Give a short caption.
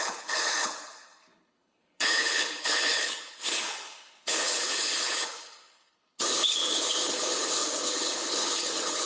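Compressed air from a long-nozzled air blow gun hissing down the steam holes of a Model T Ford engine block. It comes as a run of short quick blasts.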